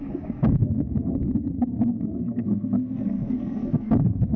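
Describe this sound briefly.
Muffled underwater noise picked up by a camera held beneath the surface of a swimming pool: a steady low rumble.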